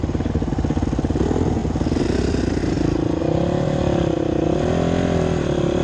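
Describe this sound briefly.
Dirt bike engine running under way, its note rising and dropping with throttle and gear changes.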